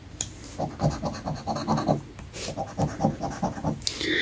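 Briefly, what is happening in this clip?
A coin scratching the coating off the bonus spots of a scratch-off lottery ticket, faint, in several bursts of short quick strokes with brief pauses between them.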